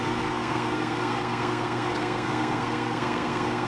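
Steady low room hum with a faint even hiss, unchanging throughout.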